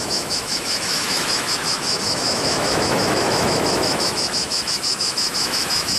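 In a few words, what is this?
waves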